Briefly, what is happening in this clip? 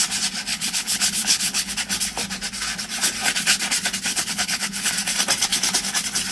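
Folded sandpaper rubbed by hand back and forth in the carved grooves of a wooden hiking-stick hand grip, a dense rasping of rapid strokes.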